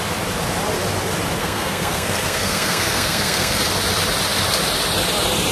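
Canyon stream running over stones: a steady rush of water, its hiss growing brighter about halfway through.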